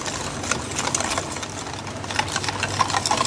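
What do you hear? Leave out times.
Wire whisk clicking and scraping against a glass bowl in faint, rapid strokes while flour and milk are whisked into a batter.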